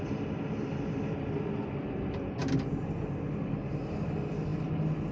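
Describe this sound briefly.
Tractor pushing a front-mounted snow plow through snow: the engine runs steadily under load, with whining tones that slide up and down in pitch.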